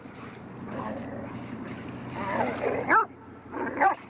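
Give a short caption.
Dogs barking in play, a goldendoodle and a schnauzer: about a dozen short barks at uneven intervals.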